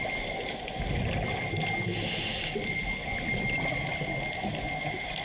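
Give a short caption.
Underwater sound through a diving camera's housing.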